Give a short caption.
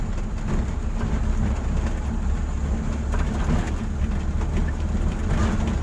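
Car engine running with road noise, heard from inside the cabin while driving.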